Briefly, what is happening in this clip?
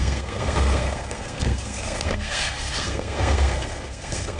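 Dry, powdery iron oxide pigment and chalk being worked by hand, giving an irregular scraping and crackling with a few louder spells.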